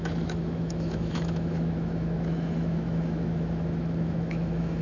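A steady low hum, with a few faint light clicks in the first second and a half as a wing nut is turned down on a battery terminal stud over a cable's ring terminal.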